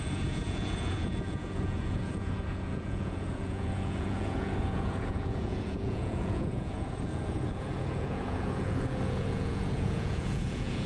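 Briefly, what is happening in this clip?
Leonardo AW139 twin-turbine helicopter running on the ground with its main rotor turning, giving a steady turbine whine over the rotor and engine noise.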